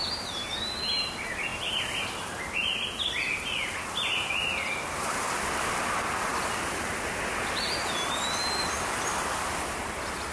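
Outdoor ambience with a songbird singing a quick run of chirps and warbled whistles, then one more whistled call near the end, over a steady hiss that grows a little louder about halfway through.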